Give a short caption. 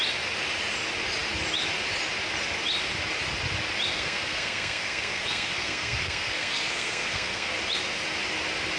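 Woodland ambience.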